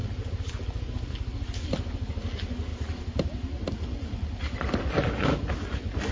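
Steady low rumble of an idling motorbike engine, with soft crinkles and clicks of paper banknotes being handled and counted a couple of times through it.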